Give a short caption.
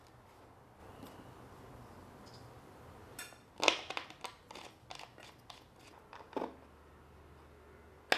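Plastic and metal parts of an office chair clicking and knocking as they are handled and fitted during assembly.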